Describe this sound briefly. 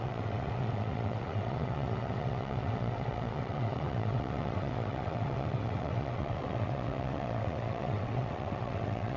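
Furnace air-handler blower running steadily, switched on by a jumper from R to G that bypasses the zone control board: the equipment runs when jumped, so the zone board is not passing on the thermostat's call.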